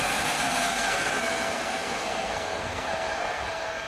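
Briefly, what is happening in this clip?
DB Schenker Class 189 electric locomotive running light, without a train, passing and drawing away: wheel-on-rail rumble and rushing noise with a high whine over it, fading as it recedes.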